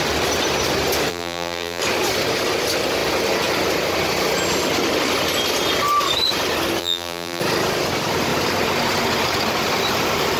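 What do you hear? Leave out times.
Steady road traffic noise from a queue of waiting lorries and vans with their engines running.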